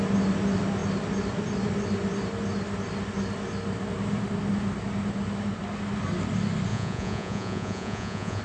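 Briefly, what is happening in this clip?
Electric-driven domestic sewing machine running and stitching: a steady motor hum with a fast, regular light ticking from the needle mechanism.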